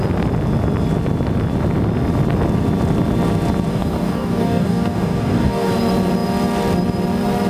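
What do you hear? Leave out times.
DJI Phantom 2 quadcopter's four electric motors and propellers running in flight, a steady multi-toned buzz heard from the onboard camera.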